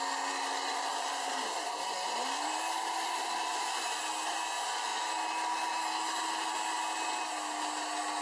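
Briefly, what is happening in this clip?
Small electric motor and fan of a wire-remote tin toy hovercraft whirring steadily.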